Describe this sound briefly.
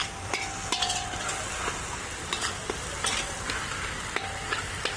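A utensil stirring and scraping a potato, pea and spice masala in a hot pan, with irregular sharp knocks against the pan over a soft sizzle of the filling frying.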